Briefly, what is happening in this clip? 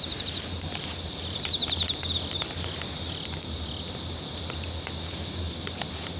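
A steady chorus of chirping insects with short trills, under scattered sharp clicks and snips from kitchen scissors and metal tongs cutting tripe and greens over the pan.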